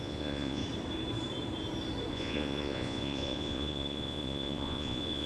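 Delhi Metro Pink Line train running, heard from inside the carriage: a steady low rumble with a thin, high-pitched squeal held at one pitch throughout.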